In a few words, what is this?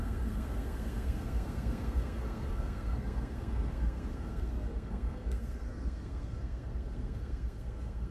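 crow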